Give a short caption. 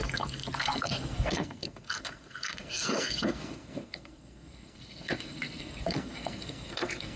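A hooked largemouth bass being landed into a kayak: irregular water splashes, knocks and rattles of the landing net and of handling against the kayak hull.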